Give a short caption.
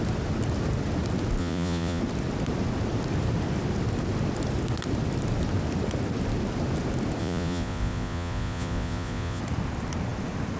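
Wood campfire burning.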